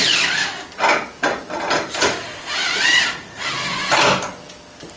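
Cordless drill turning the threaded-rod leveling foot of a machine's mobile base, running in short bursts with a high whine. Clicks come between the runs, and a louder knock about four seconds in.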